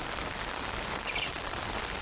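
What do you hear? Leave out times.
Steady rain pattering on standing floodwater, with a dense scatter of small drop ticks.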